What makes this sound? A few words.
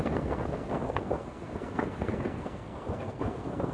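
wind noise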